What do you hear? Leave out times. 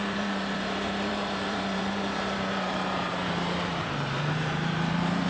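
Motor engines revving hard.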